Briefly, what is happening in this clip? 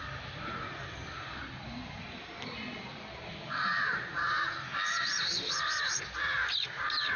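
Crows cawing in repeated series of short, harsh caws.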